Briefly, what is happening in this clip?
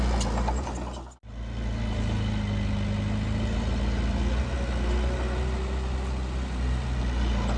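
Diesel engine of heavy earthmoving equipment running steadily, with faint wavering higher tones over the drone.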